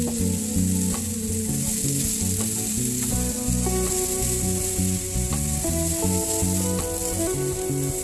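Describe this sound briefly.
Diced potatoes and carrots sizzling steadily as they fry in a pan, stirred with a plastic spatula that scrapes and taps against the pan many times.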